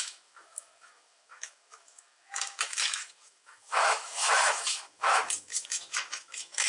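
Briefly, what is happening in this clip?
Irregular sharp clicks and light rattles of small laptop screws and hand tools being handled against a plastic laptop base. They come in scattered clusters with short quiet gaps between them.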